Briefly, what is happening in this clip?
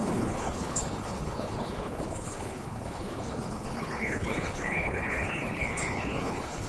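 Garden ambience: short, scattered chirps and calls from small birds over a steady low background rumble.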